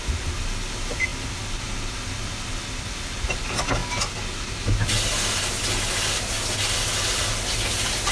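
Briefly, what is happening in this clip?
Broccoli and cauliflower florets boiling in a pan of water: faint bubbling and a few light clicks.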